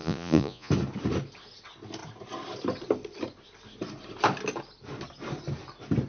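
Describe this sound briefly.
Irregular knocks, clicks and scraping of the old wooden case and its loose parts as the inner chassis is worked and pulled out by hand, with rattles from the components inside.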